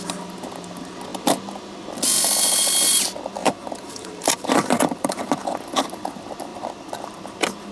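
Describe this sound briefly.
Small clicks, taps and scrapes of screws being undone and plastic and metal parts being handled on an RC crawler's axle differential cover.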